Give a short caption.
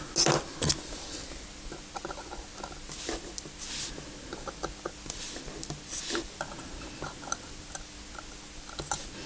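Small clicks and light scrapes of steel tweezers and tiny parts on a Seiko 6139 chronograph movement in a movement holder as it is taken apart.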